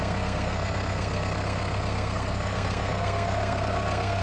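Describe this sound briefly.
John Deere 5620 tractor's diesel engine idling steadily, its level swelling and easing a little over the stretch.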